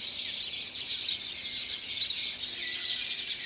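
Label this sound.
birds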